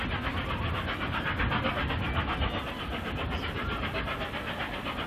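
Three-cylinder steam locomotive 60163 Tornado working hard up a 1 in 60 gradient, its exhaust a rapid, evenly spaced run of beats over a low rumble.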